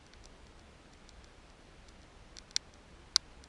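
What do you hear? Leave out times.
Small fire of split kindling and feather-stick shavings crackling as it catches, with sharp scattered pops and snaps.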